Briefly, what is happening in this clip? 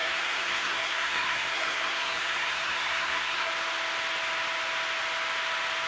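HobbyZone Super Cub RC plane's electric motor and propeller running at a steady cruise throttle: an even whine over loud wind rush, picked up by a camera mounted on the airframe.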